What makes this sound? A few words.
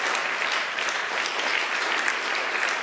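applause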